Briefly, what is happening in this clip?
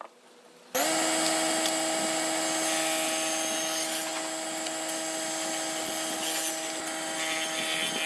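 A few sharp clicks and knocks as small wooden pieces are handled.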